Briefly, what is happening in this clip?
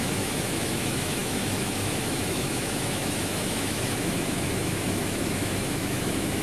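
Rice crispy ball production line machinery running: a loud, steady noise with a thin high whine on top.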